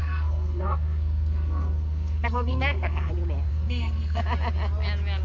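A woman talking with short pauses, over a loud, steady low hum.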